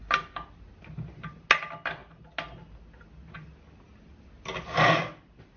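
Metal clicks and taps of a T-wrench on the bar nuts of a chainsaw's metal chain cover as the nuts are done up, a dozen or so irregular clicks, some with a short metallic ring. Near the end comes a louder rustling swish lasting under a second.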